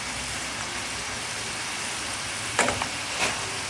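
Potato fries sizzling steadily as they deep-fry in hot oil in a metal pan, with two short knocks about three seconds in.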